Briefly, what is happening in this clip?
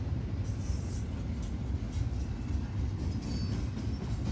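Double-stack intermodal container train's well cars rolling past close by: a steady rumble of steel wheels on rail, with the clickety-clack of wheels passing over rail joints.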